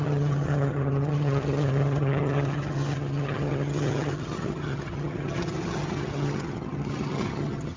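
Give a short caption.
Propeller-driven water bomber flying overhead.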